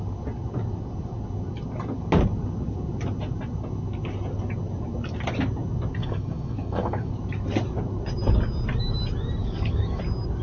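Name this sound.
boat engine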